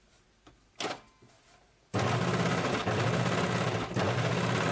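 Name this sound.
serger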